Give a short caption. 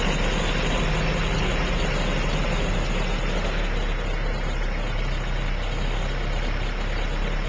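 A steady drone of an engine or heavy machinery running with a low hum.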